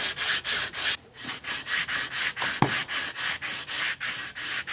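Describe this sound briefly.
Hand-sanding along a bamboo bow limb.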